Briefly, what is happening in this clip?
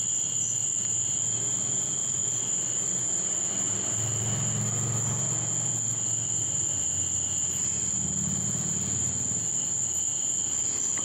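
Night-time chorus of crickets.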